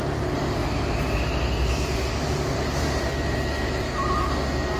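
Heavy diesel truck engine running with a steady low rumble as the loaded truck rolls backward after failing the climb. Short, evenly spaced beeps start about four seconds in.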